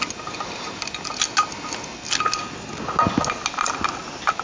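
Light metallic clicks and clinks of a camshaft and its cam chain being handled and seated in a 2008 Yamaha R6 cylinder head, in scattered small clusters, some with a brief ring. The clicks are most frequent from about three seconds in.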